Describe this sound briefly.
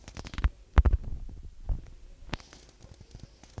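Irregular soft thumps and short rustles: handling noise of a phone whose screen is being tapped.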